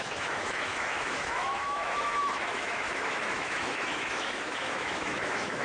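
Audience applauding steadily in a hall, the clapping starting right as the skit ends. A brief high tone cuts through the clapping about one and a half seconds in.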